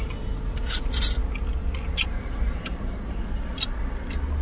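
Wet lip smacks and finger-licking while eating barbecue ribs in sticky sauce: about half a dozen short, sharp smacks spread through, over a low steady rumble.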